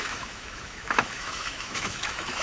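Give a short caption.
Water splashing and swishing around a small paddled outrigger canoe.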